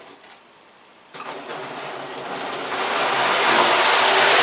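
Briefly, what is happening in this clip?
Motorised OO gauge model Pullman train running round the track at full controller speed.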